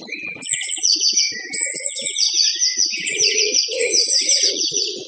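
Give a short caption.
Several small songbirds singing at once, a dense chorus of quick, repeated high chirps and trills that overlap throughout. A fainter, lower sound comes and goes beneath them.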